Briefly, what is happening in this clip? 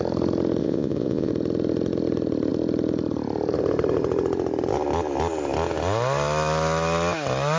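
Two-stroke gasoline chainsaw cutting through a log.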